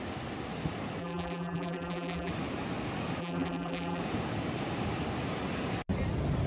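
Steady, even rushing noise with no tone in it, slowly growing a little louder. About six seconds in it cuts out for an instant and comes back with more low rumble.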